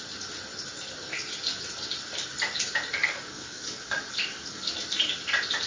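Pieces of dough frying in hot oil in a pan: a steady sizzle with many small, irregular crackles.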